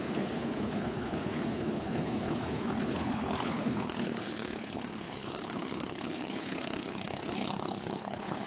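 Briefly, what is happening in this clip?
Pack of mini stock pickup race trucks running together around an oval track, their engines a loud continuous drone.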